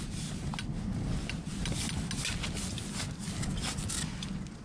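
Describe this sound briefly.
Small metal objects clinking and rattling as they are handled.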